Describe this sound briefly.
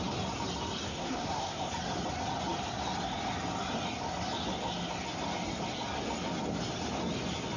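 Steam locomotives hissing steadily as a train of coaches runs past on the next track.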